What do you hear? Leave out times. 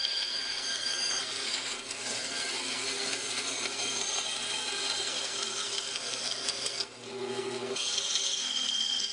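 Bandsaw running and cutting through an ash board along a traced handle outline: a steady whir with a high whine.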